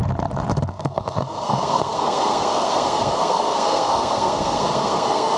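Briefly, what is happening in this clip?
Wind buffeting the microphone.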